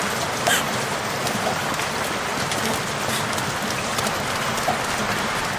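Heavy, steady rain falling, fading out near the end.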